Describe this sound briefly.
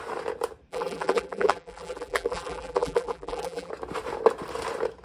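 Hard, dry bagel cubes being stirred and tossed by hand on an oiled stainless-steel baking pan, an irregular crunchy rustling and scraping with small clicks.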